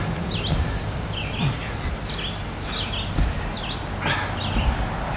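Small birds chirping repeatedly in short calls over a steady outdoor hiss, with a few soft low thuds.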